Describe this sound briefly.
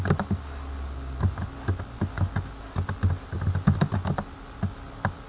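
Typing on a computer keyboard: runs of keystrokes in short bursts with brief pauses between words.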